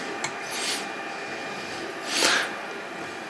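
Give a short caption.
Hex key turning the build-plate screws of a MINGDA Goldfish X resin printer to lock the plate down after leveling it against paper: faint metal rubbing.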